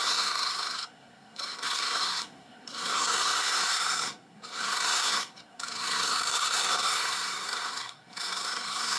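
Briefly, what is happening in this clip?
A hollowing tool cutting inside an oak burl hollow form spinning on a wood lathe, over the lathe motor's steady hum. It comes first as about seven short strokes with brief gaps.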